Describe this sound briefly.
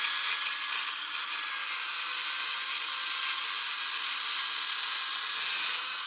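Blender motor running continuously with a high whine, its pitch dipping briefly a few times as it churns paper scraps.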